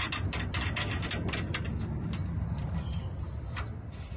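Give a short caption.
Small irregular metal clicks and rattles from a U-bolt exhaust clamp being fitted on a muffler pipe joint, its nuts spun on by hand.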